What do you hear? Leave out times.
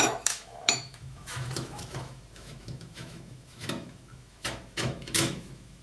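Screwdriver backing out screws from a gas stove's sheet-metal front panel, with irregular metallic clicks, scrapes and knocks as the panel and timer mechanism are handled.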